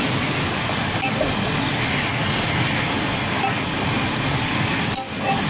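Wooden spatula stir-frying shredded cabbage and carrots in a nonstick wok, knocking against the pan four times, loudest near the end, over a steady hiss.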